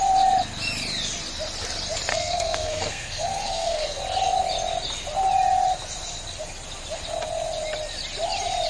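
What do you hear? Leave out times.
Birds calling.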